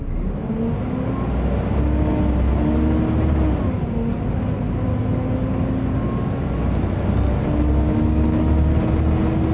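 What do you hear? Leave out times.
Volvo B7TL double-decker bus heard from the upper deck while driving: the engine and drivetrain whine rises and falls as it accelerates through the gears and slows again.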